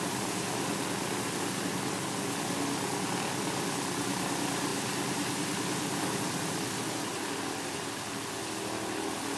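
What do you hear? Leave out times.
The Douglas C-47B Dakota's Pratt & Whitney R-1830-90 Twin Wasp radial engines running steadily on a ground run, propellers turning.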